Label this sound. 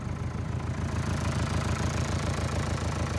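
diesel engine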